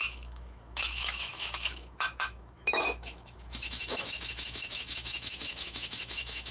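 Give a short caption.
Small hard clinks and rattles of coffee beans, glass vials and a stainless dosing cup being handled.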